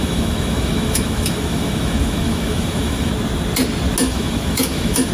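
Two faint clicks, then four sharp, louder clicks about half a second apart near the end, over a steady background hum.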